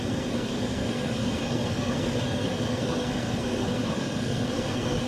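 Steady hiss with a faint low hum from a gas stove burner heating water in a stainless steel stovetop percolator. The water is heating and has not yet begun to percolate.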